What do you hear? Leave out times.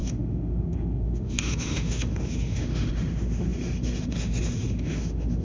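Paper rustling and rubbing as a printed sheet is handled and swapped.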